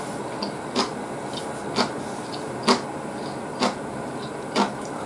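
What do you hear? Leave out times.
A person chewing a mouthful of tsukemen noodles.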